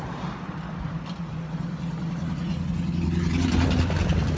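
A motor vehicle engine running on the road close by, a steady low hum that grows louder toward the end as it nears.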